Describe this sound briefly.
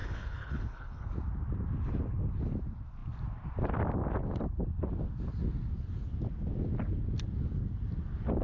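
Wind buffeting the microphone, a steady low rumble, with scattered short rustles and knocks.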